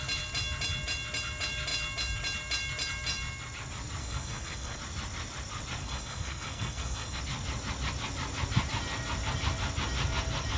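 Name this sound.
steam locomotive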